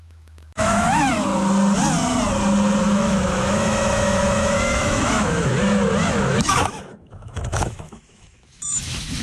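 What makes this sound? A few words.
drone motor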